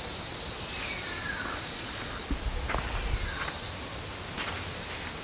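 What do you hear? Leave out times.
Steady high-pitched drone of insects, with short chirping calls now and then and a few light clicks and knocks.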